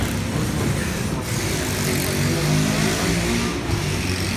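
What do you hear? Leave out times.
Bare feet shuffling and thudding on tatami mats with gi cloth rustling, as several attackers in a multiple-attacker aikido randori are thrown and roll. A steady low rumble runs underneath.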